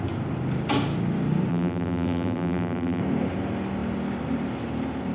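Tent nylon rustling as it is handled and unpacked, with one sharp click about a second in, over a steady low hum.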